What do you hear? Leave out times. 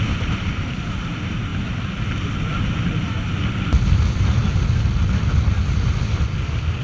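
Wind buffeting the microphone over the rush of water along the hull of a motorboat underway at speed, a steady noisy rumble and hiss.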